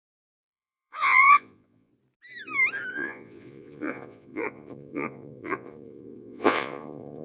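Baboon giving two high, wavering calls, followed by four short taps about half a second apart and a sharp knock, over a low steady hum.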